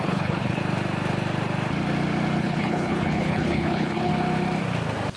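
Small commuter motorcycle's engine running steadily as it rides along, its note shifting slightly about one and a half seconds in; the sound cuts off abruptly near the end.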